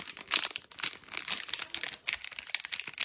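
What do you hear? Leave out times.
Foil trading-card pack wrapper crinkling and crackling in irregular bursts as hands work at it to open it.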